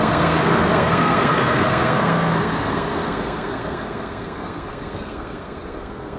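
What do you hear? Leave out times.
A train passing.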